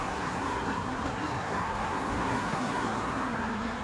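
Steady road traffic noise from cars driving past on the street, mostly the hiss of tyres on the road.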